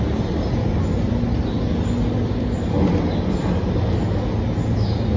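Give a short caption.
A steady low rumble, with faint soft crunches of a hamster nibbling lettuce leaves.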